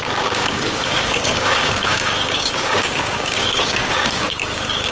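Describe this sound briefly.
A handmade kinetic object of wood, wire and cork, clicking and rattling continuously and irregularly as its mechanism moves.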